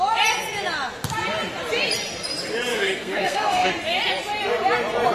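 Players' and coaches' voices calling out across a large sports hall during a stoppage, with a single sharp knock about a second in.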